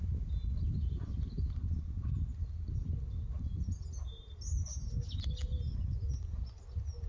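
Hoofbeats of a trotting horse on a soft chip-covered arena surface, under a loud, uneven low rumble. Birds chirp briefly in the middle.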